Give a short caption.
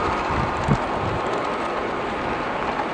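G-scale model diesel locomotive running along garden railway track: a steady motor-and-gear hum with wheel noise on the rails.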